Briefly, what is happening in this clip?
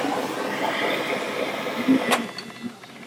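Lighter clicking and igniting.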